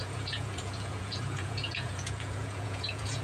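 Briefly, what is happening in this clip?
Battered cauliflower florets deep-frying in oil in a stainless steel wok, with a steady sizzle full of small crackles.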